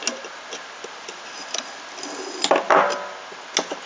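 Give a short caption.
Metal clinks and clanks of rusty vise-grip locking pliers and their parts being handled.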